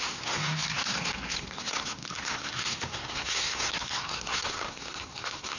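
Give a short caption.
Gift-wrapping paper crinkling and rustling as it is handled and cut with scissors, with many small irregular sharp clicks.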